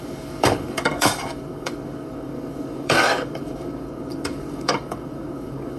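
A serving spoon knocking and clinking against a saucepan and plate as cooked egg noodles are scooped out: two sharp knocks about half a second in, one more about two and a half seconds in, and a few lighter taps.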